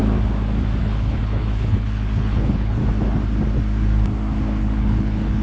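A jon boat's tiller-steered motor running steadily at speed under way, with a constant engine note, and wind buffeting the microphone.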